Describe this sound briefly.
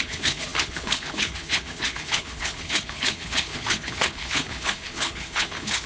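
Himalayan salt grinder being twisted over a pot.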